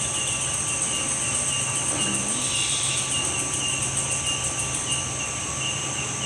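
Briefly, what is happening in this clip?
Night insect chorus of crickets and other insects calling steadily: a high continuous buzz with a rapidly pulsing trill beneath it.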